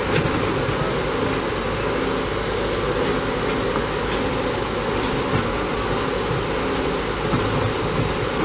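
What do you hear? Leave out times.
Diesel engine of a backhoe loader running steadily, with no change in pitch or level.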